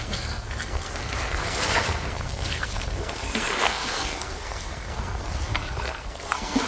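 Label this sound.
waves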